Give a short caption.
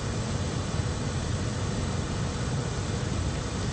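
Steady cockpit noise of a Cessna Citation Bravo on approach: a low rumble from its twin Pratt & Whitney PW530A turbofans and the airflow, with a faint thin high whine held steady over it.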